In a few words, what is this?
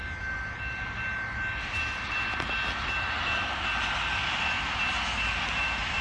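crossing bell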